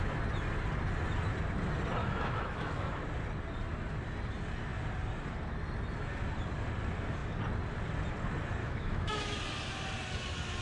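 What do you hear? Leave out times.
Steam-powered portable sawmill running: a steady, loud mechanical din from the engine and the belt-driven saw.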